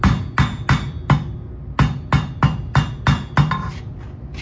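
Hand hammer striking a small red-hot steel rod on an anvil: a run of about five sharp blows, a short pause, then another six or so, about three a second, the last few lighter.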